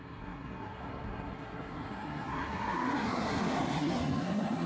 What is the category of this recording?
Soundscapes > Urban